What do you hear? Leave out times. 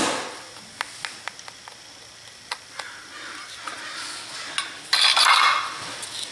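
Light metallic clicks and taps of a soldering iron being worked at a small DC motor's terminals.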